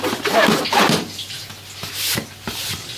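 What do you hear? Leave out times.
Inflated latex balloons handled and moved by hand over a pile of deflated balloons.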